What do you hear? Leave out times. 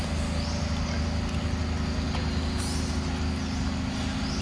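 A steady low mechanical hum, like an engine or motor running.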